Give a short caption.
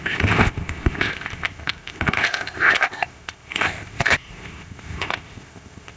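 Irregular clicks, knocks and rustles of hands and fly-fishing gear being handled close to the microphone.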